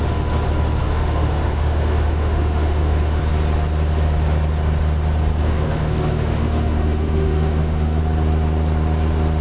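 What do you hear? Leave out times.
Caterpillar diesel of a Peterbilt semi truck running steadily at highway speed, heard inside the cab, with a faint high whine over the engine note.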